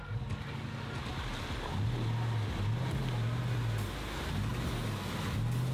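Toyota Land Cruiser 100 driving through deep mud and puddle water: its engine revs rise and fall several times as the wheels churn and splash through the mud.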